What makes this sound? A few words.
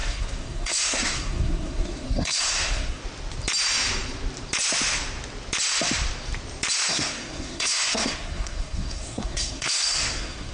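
rifle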